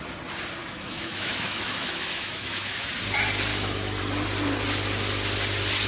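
A semi-automatic sugar packing machine starting its fill cycle: a click about halfway through, then a steady low electric hum as the feeder runs. Before that there is only a quieter machinery rumble.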